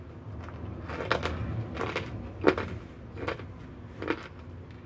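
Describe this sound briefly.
Close-up chewing of hard chunks of pure cornstarch.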